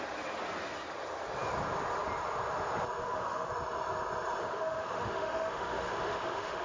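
Polregio EN71 four-car electric multiple unit running toward the camera along the track, a steady rumble of wheels on rail with a few steady tones over it. At the very start the sound is of the tail of a different passing train, before a cut about one and a half seconds in.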